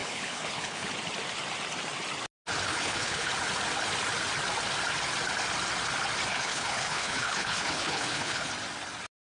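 Waterfall rushing as a steady wash of falling water. It drops out for a moment about two and a half seconds in, returns louder, and cuts off abruptly shortly before the end.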